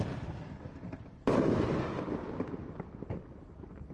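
Winda Panic Attack (P8016) aerial firework shells bursting twice, once at the start and again about one and a half seconds in. Each break is followed by dense crackling that fades away, and a few last scattered pops come near the end.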